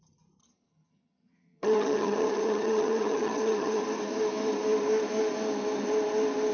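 Electric mixer grinder blending pineapple pieces with sugar and water: near silence while the motor is stopped, then it switches on abruptly a little under two seconds in and runs steadily at full speed with a constant whirring hum.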